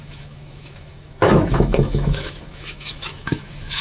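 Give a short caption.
Cordless drill boring a finger hole through a wooden board.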